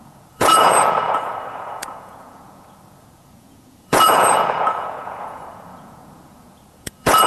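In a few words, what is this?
pistol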